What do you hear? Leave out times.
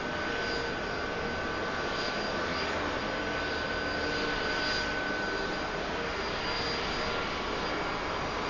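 Boeing 777 jet engines running as the airliner rolls out along the runway after landing.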